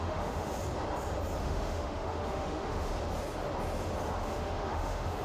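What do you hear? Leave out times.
Docklands Light Railway train running.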